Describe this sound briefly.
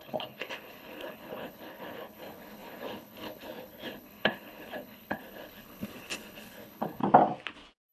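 A hand chisel pares and scrapes soft wood in short strokes, lifting curled shavings.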